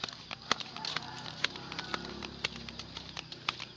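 Footsteps in sandals on a dirt footpath, an irregular run of taps and scuffs several times a second, over a steady high-pitched drone in the background.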